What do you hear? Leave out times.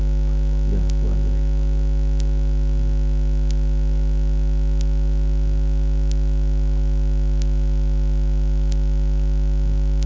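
Steady electrical mains hum with its overtones.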